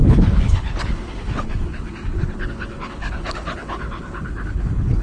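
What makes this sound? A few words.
dog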